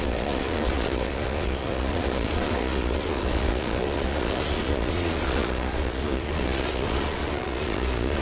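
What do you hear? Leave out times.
Freight train cars, covered hoppers and boxcars, rolling across a steel railroad trestle in a steady, unbroken rumble.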